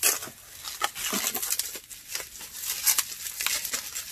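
Packaging crinkling and rustling irregularly as it is handled and unwrapped by hand.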